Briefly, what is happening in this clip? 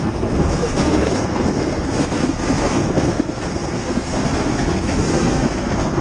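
Kawasaki Brute Force ATV towing a toboggan over snow.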